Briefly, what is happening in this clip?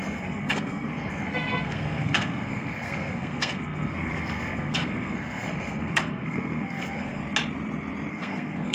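Handheld blowtorch burning with a steady hiss while solder is worked onto a radiator, with scattered light metallic ticks and taps.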